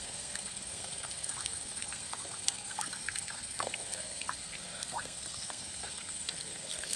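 Water in a plastic bucket: faint small splashes and drips around a Nerf gun hanging submerged on a wire. Near the end, water pours and splashes louder as the gun is lifted out.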